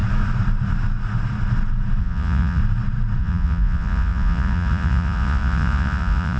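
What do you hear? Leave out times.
BMW E92 M3 driving at a steady speed on a mountain highway: a constant low drone with wind and road rush, picked up by a camera mounted on the hood.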